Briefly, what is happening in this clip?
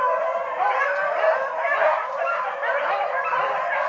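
A pack of rabbit-hunting hounds baying together while running a rabbit's track.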